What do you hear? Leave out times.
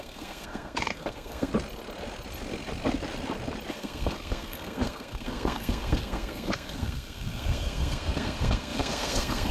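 Mountain bike ridden over rough, rocky ground: irregular clattering knocks and rattles from the bike.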